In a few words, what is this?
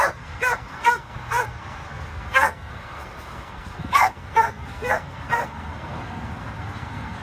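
dog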